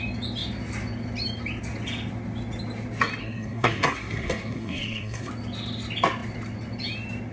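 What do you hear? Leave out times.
Many caged canaries giving short high chirps and calls over a steady low electrical hum, with a handful of sharp clicks and clatters scattered through.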